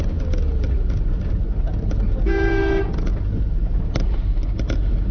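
UAZ Bukhanka van driving, its engine and road rumble loud inside the cab, with one short horn toot about two and a half seconds in lasting half a second. A few knocks and rattles from the body near the end.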